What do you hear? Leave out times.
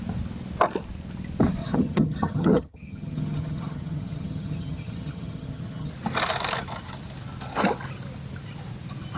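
Sharp knocks and rustles of fishing line and gear being handled in a wooden boat over a steady low rumble.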